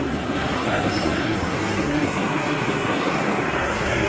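Steady outdoor background noise, with a few faint, short high chirps.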